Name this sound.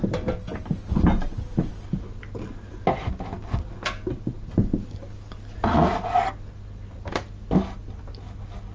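pouring water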